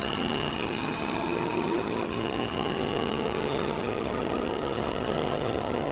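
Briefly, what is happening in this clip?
New York City Subway L train departing. Its electric propulsion whine rises in pitch as it accelerates out of the station, under a steady rumble of wheels on rail.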